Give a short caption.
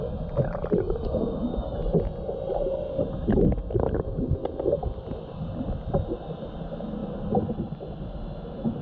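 Sounds aboard a small fishing boat on the water: a steady low rumble with a faint steady hum, and scattered knocks and clatter.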